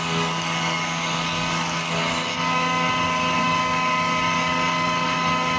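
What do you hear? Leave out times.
Electric surface planer running with a steady whine while beech boards are fed across the cutter block.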